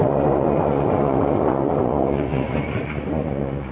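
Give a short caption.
Freight train of loaded coal gondolas rolling past, wheels clacking over the rail joints.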